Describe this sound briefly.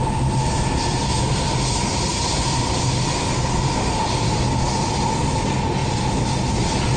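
Kawasaki–CRRC Qingdao Sifang C151A MRT train accelerating, heard from inside the carriage.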